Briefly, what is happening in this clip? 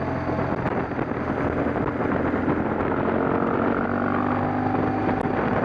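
A vehicle engine running steadily.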